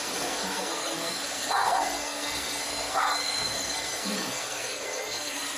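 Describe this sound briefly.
Handheld hair dryer running steadily, blowing wet acrylic paint across a tile, with a low hum under the rush of air.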